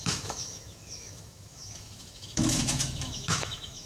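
A basketball on a concrete driveway: a sharp bounce just after the start, a longer rattling clatter from the portable hoop about two and a half seconds in, then two quick bounces on the concrete about a second later. Small birds chirp in the background.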